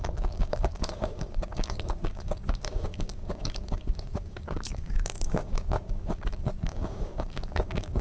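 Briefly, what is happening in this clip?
Close-miked chewing and biting of a thick sandwich cookie with a crumbly shortbread crust and a soft filling: a steady run of small, wet mouth clicks and crunches.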